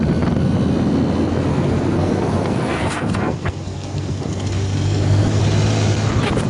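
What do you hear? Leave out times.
Wind buffeting the microphone on a moving motorcycle, over a steady motorcycle engine drone and road noise.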